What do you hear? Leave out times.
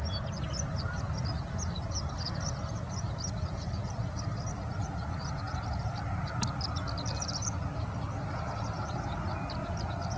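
Horned lark singing.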